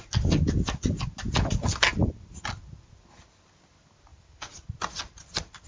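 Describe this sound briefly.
Tarot cards being shuffled by hand, a string of quick card clicks and flicks coming in clusters.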